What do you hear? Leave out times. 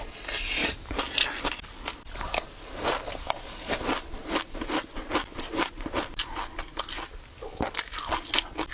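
Dense crunching and crackling of dry sesame seeds and flaxseeds being chewed by the mouthful, with a plastic spoon scraping in a plastic tub.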